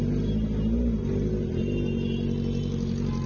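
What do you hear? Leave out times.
Honda CBR650's inline-four engine running.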